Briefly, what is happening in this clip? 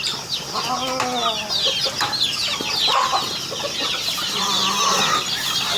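A flock of chickens clucking and calling, many birds at once, over busy high-pitched chirping.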